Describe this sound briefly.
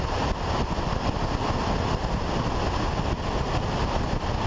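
Steady wind rush over a helmet-mounted camera on a Honda Varadero motorcycle cruising at road speed, with its V-twin engine and tyre noise underneath, unchanging throughout.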